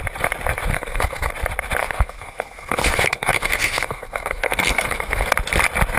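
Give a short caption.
Loosely mounted GoPro knocking and rattling on a running whippet's back, a dense run of small knocks and scrapes, with grass brushing past the camera.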